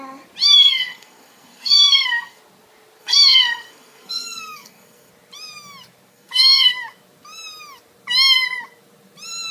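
Kittens meowing repeatedly: high, arching cries about once a second, ten or so in all.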